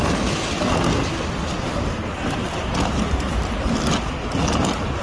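Rolling suitcase wheels rumbling over asphalt, with wind buffeting the microphone.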